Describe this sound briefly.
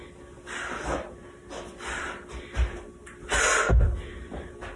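A woman breathing hard from exertion.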